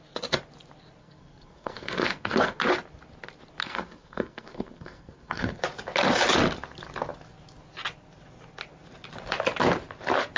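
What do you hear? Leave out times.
A red fox chewing and tearing at a cardboard box with its teeth: irregular bouts of cardboard ripping and crunching, with short pauses between.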